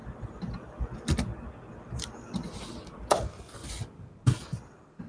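A few faint computer keyboard keystrokes and mouse clicks, scattered irregularly.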